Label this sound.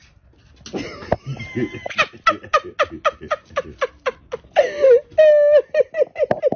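laughter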